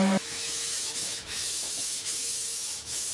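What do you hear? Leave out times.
An electric sander hooked to a dust-extraction hose runs steadily on Tasmanian oak.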